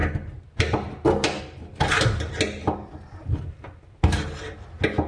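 Screwdriver clicking, knocking and scraping against the mechanical fuel-gauge sender on a 1963 VW Beetle's steel fuel tank: a string of irregular sharp metal knocks.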